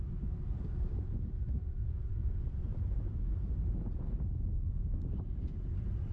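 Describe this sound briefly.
Loud, steady wind buffeting on the microphone during a ride, a constant low rumble.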